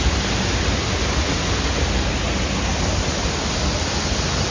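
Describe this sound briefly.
Waterfall pouring: a steady, even rush of falling water.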